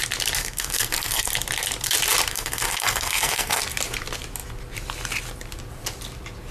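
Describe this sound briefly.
Foil trading-card pack wrapper crinkling as gloved hands pull it open.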